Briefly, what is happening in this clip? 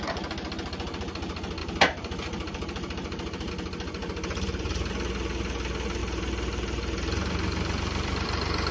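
Ford 3600 Turbo tractor engine running steadily while its hydraulics tip a loaded soil trolley.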